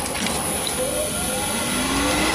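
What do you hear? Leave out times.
A wood lathe spins down, and a paper towel is rubbed in uneven strokes over the stopped burl-and-resin bowl.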